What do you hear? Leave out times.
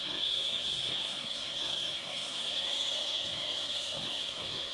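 A 3-ton impressed-die forging hammer strikes a glowing crankshaft forging about half a dozen times.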